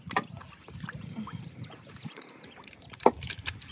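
Chess pieces clicking on a wooden board as moves are made, in sharp separate knocks, the loudest just after three seconds in. A low wash of river water runs underneath.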